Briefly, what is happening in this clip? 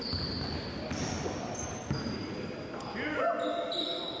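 Basketball game on a hardwood gym floor: the ball bouncing, sneakers squeaking, and players' voices calling out, echoing in the large hall.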